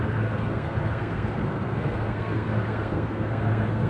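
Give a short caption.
Steady low drone of a car's engine and tyres heard from inside the cabin while driving at speed.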